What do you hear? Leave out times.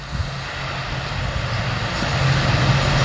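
Freightliner Class 66 diesel locomotive approaching at speed with a container freight train, its two-stroke V12 engine running with a steady low note. The engine and the rail noise grow steadily louder as it nears.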